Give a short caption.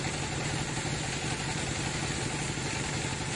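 Large band sawmill running steadily, its vertical blade ripping lengthwise through a big teak log. A constant machine drone with a steady low hum and a hiss of cutting, with no pauses.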